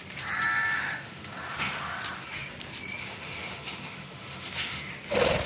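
Budgerigars feeding on fresh green leaves: two short budgie calls in the first two seconds, light clicks of beaks pecking and stems being handled, and a louder rustling burst near the end.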